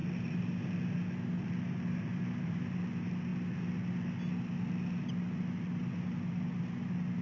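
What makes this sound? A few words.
hum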